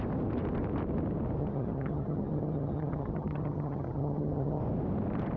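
Wind buffeting the microphone of a pole-mounted camera in tandem paraglider flight: a loud, steady rush.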